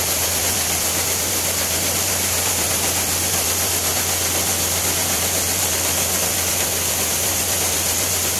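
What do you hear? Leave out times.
Engine running steadily under a constant hiss.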